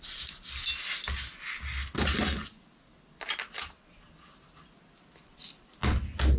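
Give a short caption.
Needle-nose pliers, a screwdriver and wires being handled against a porcelain light fixture while it is wired: scattered sharp clicks and clinks, with wire scraping and rustling in between.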